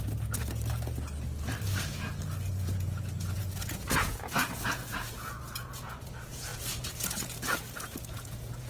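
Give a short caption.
Dog panting.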